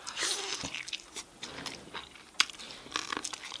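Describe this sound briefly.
Close-miked eating: chewing and biting into sauce-coated chicken wings and a sausage, with many sharp, wet mouth clicks scattered irregularly throughout.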